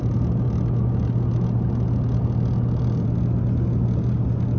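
Airbus A350 cabin noise in cruise: a steady rush of airflow and engine noise with a strong low hum underneath.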